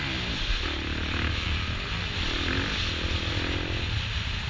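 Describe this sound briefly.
Motocross bike's engine heard from a camera mounted on the bike, revving up and falling back again and again as it is ridden hard round the track, with rattling and knocks from the bike over the rough dirt.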